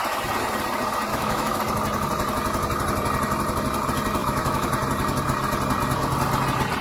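Vintage Ski-Doo snowmobile's two-stroke engine running steadily with a fast, even beat. It starts abruptly, and the note shifts slightly near the end.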